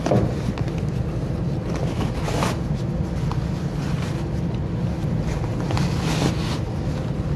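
Nylon rucksack fabric and webbing straps rustling and scraping as they are handled, with a few short clicks, over a steady low hum.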